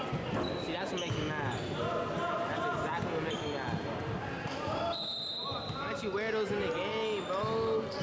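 Basketball bouncing on a hardwood gym floor, with voices of players and spectators echoing in the large hall.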